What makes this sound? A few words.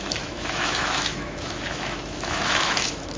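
hand mixing food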